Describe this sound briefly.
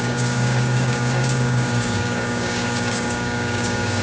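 Kenmore microwave oven running with a steady electrical hum.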